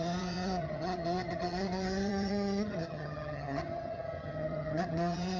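KTM SX125's single-cylinder two-stroke engine running under way, its pitch holding steady for stretches and several times rising or dipping and briefly breaking as the throttle is opened and closed.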